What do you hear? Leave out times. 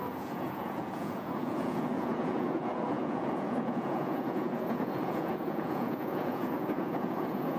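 Steady running noise heard from inside a JR East E233-3000 series electric multiple unit's motor car (MoHa E233-3404): wheels on rail and running gear rumbling with the train under way.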